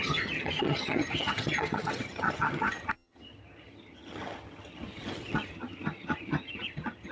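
Rustling and clatter as a plastic tub of chopped silage is set down in straw. After a sudden break near the middle comes a fainter run of quick, soft crunching as a sheep eats the silage from the tub.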